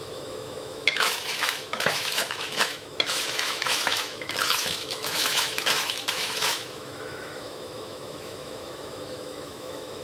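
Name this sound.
cockle shells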